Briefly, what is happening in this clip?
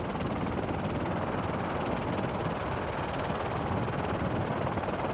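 Helicopter running steadily, heard from aboard.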